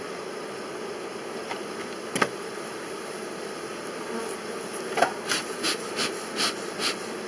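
Honeybees buzzing steadily over an open hive, with a single sharp knock about two and a half seconds in. From about five seconds in, seven quick hissing puffs of a bee smoker's bellows, roughly two or three a second.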